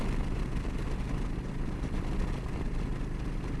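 Wind rushing and buffeting around the rider's helmet at about 70 mph on a Yamaha V-Star 1300, with its V-twin engine droning steadily in fifth gear. The turbulence comes from air spilling over a windshield that is too short for the rider.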